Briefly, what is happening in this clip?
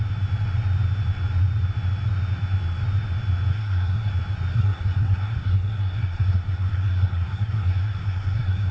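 Steady, low rumbling wind noise on a GoPro in its housing as a skydiving helmet falls unmanned through the air, with a faint high whistle wavering in a regular rhythm.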